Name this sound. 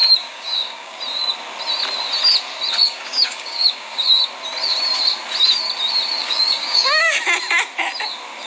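chick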